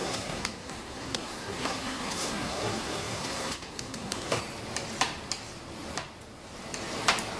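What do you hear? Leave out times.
Metal spatula scooping and spreading kamaboko fish paste into a fish-shaped mould.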